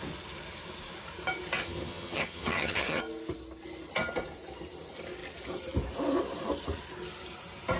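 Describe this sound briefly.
Tap water running into a kitchen sink as dishes are rinsed.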